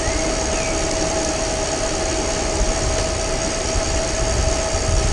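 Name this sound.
hub motor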